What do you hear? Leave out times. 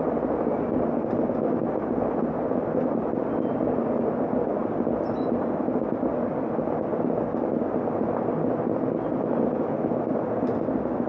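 Heavy rain falling, heard from inside a room: a steady, dense hiss of drops.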